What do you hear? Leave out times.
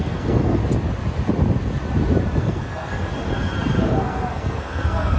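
Manchester Metrolink tram approaching along the platform: a loud, steady rail rumble with faint high squealing tones from the wheels as it slows.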